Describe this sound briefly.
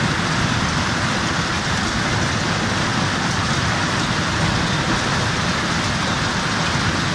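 Heavy rain mixed with hail pouring down onto a street, a parked car and building walls: a dense, steady hiss with no letup.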